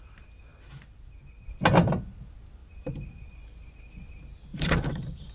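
Two metal clunks, about three seconds apart, from the backhoe's power steering motor being worked apart by hand, its shaft and loose internal parts sliding and knocking inside the housing.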